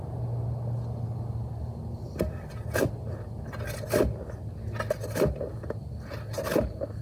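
Long-handled shovel stabbed repeatedly into hard clay soil: five sharp chopping thuds roughly a second apart, starting about two seconds in, the last one the loudest.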